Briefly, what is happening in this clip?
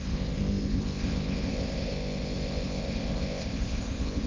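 Hyundai Genesis Coupe 2.0T's turbocharged four-cylinder engine starting.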